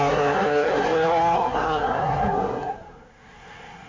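1998 Porsche 911 Carrera (996) water-cooled 3.4-litre flat-six accelerating away: the engine note climbs, drops in pitch a little under halfway through, then fades out about three seconds in.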